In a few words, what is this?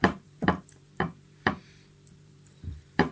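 plate knocking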